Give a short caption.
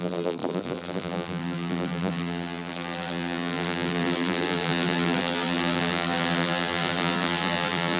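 Irish Rail 2600 class diesel multiple unit (two coupled sets) pulling away.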